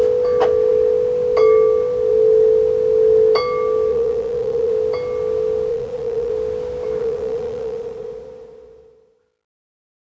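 Large tubular metal wind chime ringing: one sustained low tone, struck again a few times at irregular intervals, slowly fading out near the end.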